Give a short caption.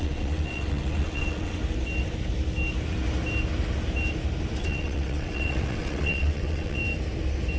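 Shantui crawler bulldozer's diesel engine running steadily under load while pushing dirt: a deep, even rumble with a steady hum.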